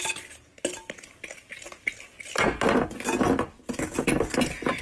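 Metal fork stirring thick salt dough of flour, salt and water in a glass mixing bowl, with a rapid run of clinks and scrapes against the glass that gets busier and louder about halfway through.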